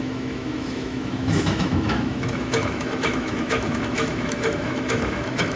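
Industrial sewing machine stitching a patch onto old cotton canvas, driven slowly stitch by stitch. From about one and a half seconds in comes a row of sharp clicks, roughly two a second, over a steady low hum.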